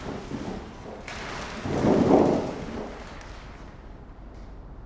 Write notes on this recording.
Listerning to recycling #WLD2018